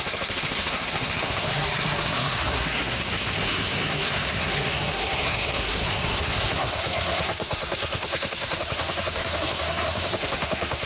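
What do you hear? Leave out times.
1990 Eicher tractor's diesel engine running with a rapid, even chug, the tractor bogged down in mud.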